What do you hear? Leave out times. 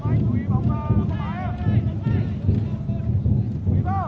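Football stadium crowd: a steady low rumble of many people.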